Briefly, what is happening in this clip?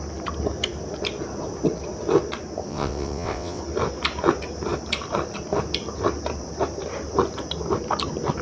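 Close-miked eating by hand: wet mouth smacks and chewing of spiced rice-and-lentil khichdi, with fingers working the rice on a steel plate, giving many short clicks and smacks throughout. A steady high drone sits underneath.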